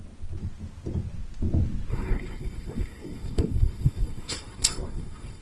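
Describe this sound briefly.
A man's voice, low and indistinct, in a small room.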